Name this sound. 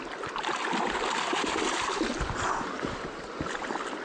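fish splashing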